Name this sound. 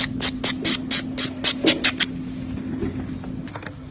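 nail buffer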